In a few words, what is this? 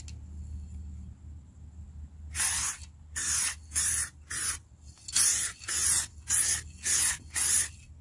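spray paint can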